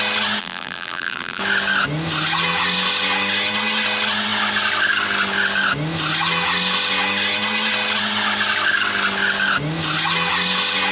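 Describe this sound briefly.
A car's engine running at high revs with loud tyre squeal.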